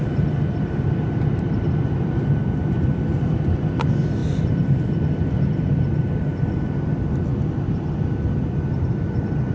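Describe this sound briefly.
Boeing 737-800 cabin noise in flight: a steady rumble of its CFM56 engines and airflow.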